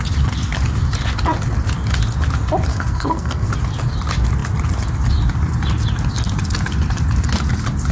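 Chickens pecking rice off wet concrete: quick, irregular beak taps, with a few short clucks in the first half.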